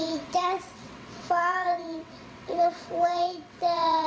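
A toddler girl singing to herself in a high voice without clear words: a string of short held notes, each sagging slightly in pitch, with brief gaps between them.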